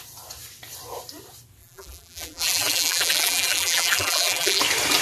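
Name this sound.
water tap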